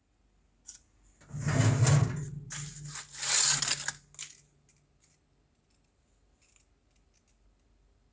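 Crumpled baking paper crinkling and rustling in a few bursts as it is pulled off a metal roasting tray in the oven, over about three seconds, loudest at the start.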